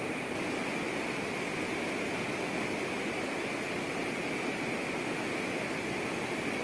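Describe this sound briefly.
Water rushing and splashing steadily in a water treatment plant's filter beds and channels, a loud continuous noise that stays even throughout.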